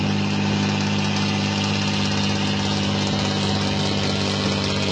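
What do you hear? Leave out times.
Turbocharged diesel truck engine running under load with a steady note.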